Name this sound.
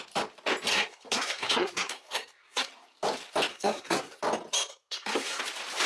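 hammer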